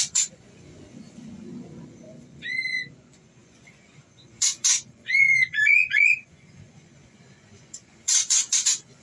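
White-rumped shama calling: clusters of sharp chip notes near the start, middle and end, a short rising whistle about two and a half seconds in, and a quick run of whistled notes around six seconds. Offered as a female in breeding condition calling to a male.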